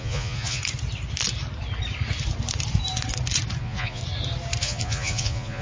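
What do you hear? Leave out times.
A cast net being handled and picked through on the ground: scattered sharp clicks and snaps.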